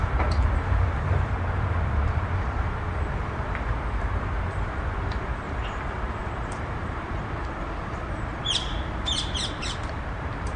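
Outdoor ambience with a steady low rumble, and a bird giving a quick run of about five high, sharp chirps about eight and a half seconds in.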